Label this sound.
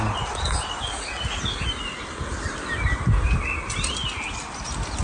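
bird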